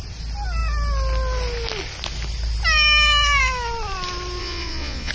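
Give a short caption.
Cat meowing: two drawn-out meows that slide down in pitch.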